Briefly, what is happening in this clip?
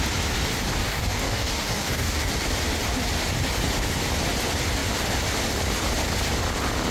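Rain falling on wet stone paving, a steady hiss, over a low, unsteady rumble, with a couple of sharp clicks.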